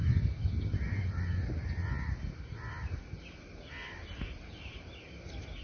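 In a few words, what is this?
crow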